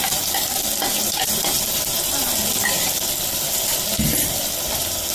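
Ground masala paste frying in hot ghee with onions in a steel pot, sizzling steadily while a spoon stirs and scrapes it, with many short clicks of the spoon against the pot and a low thump about four seconds in.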